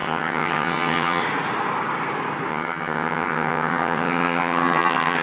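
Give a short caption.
Highway traffic: a steady rush of tyres and engines.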